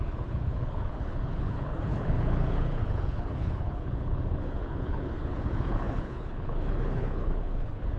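Kymco Xciting S400i maxi-scooter riding at low speed in town traffic: a steady engine rumble mixed with road and traffic noise.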